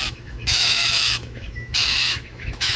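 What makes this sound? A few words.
mockingbird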